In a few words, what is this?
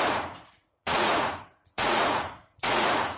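pistol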